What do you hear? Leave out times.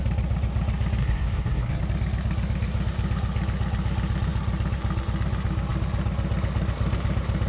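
Harley-Davidson Electra Glide Ultra Classic's air-cooled V-twin engine idling steadily, with a rapid, even beat of firing pulses.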